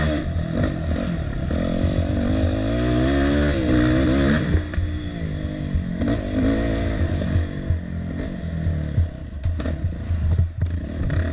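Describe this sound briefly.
Racing quad (ATV) engine revving hard, its pitch climbing and dropping again and again as the rider works the throttle and shifts on a rough wooded trail, with a few brief drops in engine speed where it backs off.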